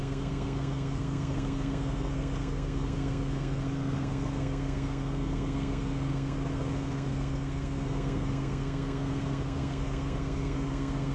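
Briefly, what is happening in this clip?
Helicopter in flight: a loud, steady drone of engine and rotor with a constant low hum.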